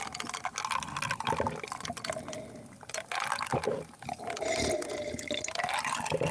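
A person drinking from a glass, recorded close up: wet sips and swallowing gulps with small mouth clicks.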